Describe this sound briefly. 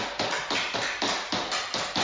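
Rapid stickhandling: a hockey stick blade clacking a green off-ice training puck back and forth on a laminate wood floor.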